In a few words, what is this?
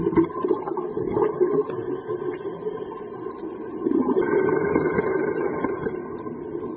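scuba bubbles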